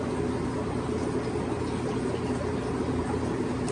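Steady water bubbling and low hum of aquarium equipment in a fish room, with one faint click near the end.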